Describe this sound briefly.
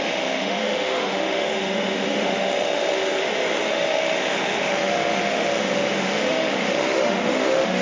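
Small garden tractor engine working hard under load, pulling a stoneboat sled.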